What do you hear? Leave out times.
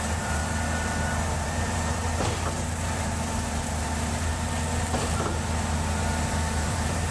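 Truck-mounted concrete pump's engine running steadily with a low hum, with occasional knocks from the machinery.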